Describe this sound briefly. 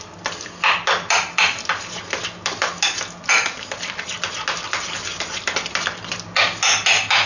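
Metal spoon stirring a thick tomato-paste sauce in a small stainless steel bowl, clinking and scraping against the bowl in a few irregular clusters.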